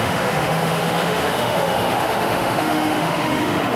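Heavy pickup truck's engine idling steadily as the truck creeps past at walking pace.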